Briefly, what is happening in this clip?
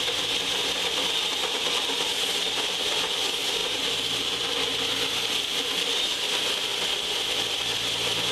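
Large heavy-duty belt sander running steadily with a cast exhaust manifold's flange face pressed against the belt, sanding down the high spots to flatten the warped manifold.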